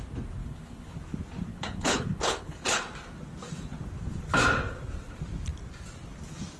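Light-gauge metal framing studs clanking as they are handled and set down on the ground: several sharp metallic knocks about one and a half to two and a half seconds in, and a louder one about four and a half seconds in.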